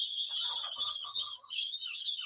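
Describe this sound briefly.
A brood of turkey poults peeping continuously, many short high chirps overlapping into a dense chorus.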